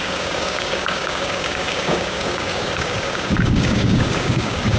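Firm tofu deep-frying in hot oil in a pan: a steady sizzle with scattered crackling pops. About three and a half seconds in, a low uneven rumbling starts and becomes louder than the sizzle.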